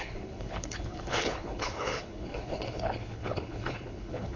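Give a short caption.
Close-miked eating: a man chewing mouthfuls of rice and hilsa fish curry eaten by hand, with wet smacking and irregular short clicks and crunches throughout.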